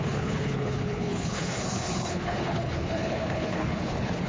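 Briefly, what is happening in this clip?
Douglas DC-3's radial engines heard from inside the cabin, a steady heavy drone as the plane rolls along the runway, with the engine tone slowly falling in pitch as it slows.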